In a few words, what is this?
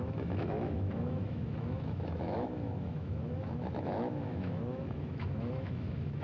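race car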